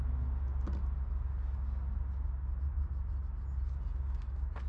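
Steady low outdoor rumble, with a few light clicks: one about a second in and another near the end.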